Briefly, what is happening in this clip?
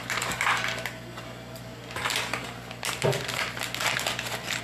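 Hands handling ladyfinger biscuits, picking them from a stainless steel bowl and laying them in a metal serving dish: light clicks, taps and rustles that come in short clusters.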